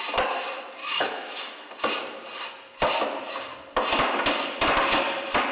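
Wooden stage boxes and boards knocked and scraped on a wooden stage floor. Each sharp knock is followed by a brief scrape. They come about once a second at first, then faster and closer together in the second half.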